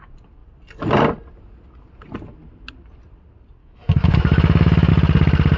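A brief rustle and thump about half a second in, then the Aprilia SR GT 125 scooter's single-cylinder four-stroke engine starts abruptly about three and a half seconds in and runs at an even idle through an aftermarket M-style R-tech carbon exhaust with its dB killer fitted.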